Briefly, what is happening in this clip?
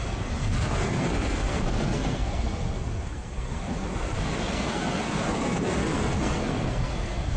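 Small sea waves breaking and washing up on a sandy beach.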